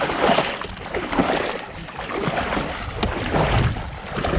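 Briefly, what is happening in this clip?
Water sloshing and splashing with wind buffeting the microphone.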